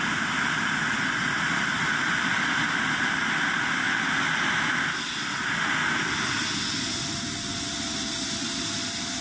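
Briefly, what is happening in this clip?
Eurocopter EC135 air-ambulance helicopter on the ground with its turbines spooling up and its main rotor turning. A steady turbine-and-rotor noise grows slowly louder, with whines climbing in pitch as the engines run up for take-off.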